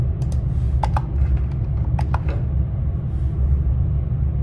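Computer keyboard keys clicked a handful of times, as the installer's console prompts are confirmed, over a steady low hum.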